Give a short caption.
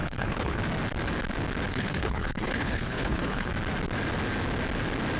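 Loud, steady road and wind noise of a car driving at highway speed, heard from inside the cabin, with a faint thin whine that slowly rises in pitch.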